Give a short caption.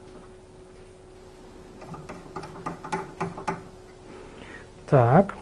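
Scattered small metal clicks and taps of manicure nippers and their clamp holder being positioned against a sharpening machine's disc.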